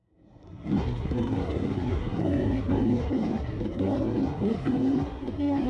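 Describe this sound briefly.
Enduro motorcycle engine climbing a rocky trail, revving up and falling back over and over as the throttle is worked, with many short drops in power.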